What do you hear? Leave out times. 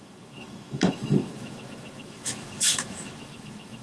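Scattered computer mouse clicks.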